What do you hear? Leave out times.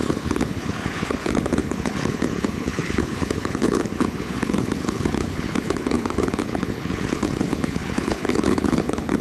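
Firework cakes firing together in a finale barrage: a dense, unbroken rapid run of bangs and crackle.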